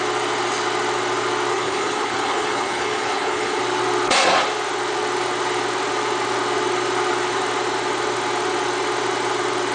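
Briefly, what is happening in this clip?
8mm film projector running, a steady mechanical whir.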